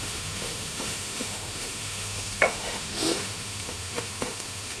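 Prawns, onions and tomatoes frying in a non-stick pan with a steady low sizzle, while a wooden spatula stirs them, scraping and tapping against the pan. There is a sharper knock about halfway through.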